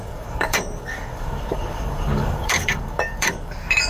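Several sharp metallic clanks, irregularly spaced, from blows on a pipe wrench gripping a truck's differential pinion nut. The wrench is being struck to shock the nut fully tight after the flange and new pinion oil seal were fitted.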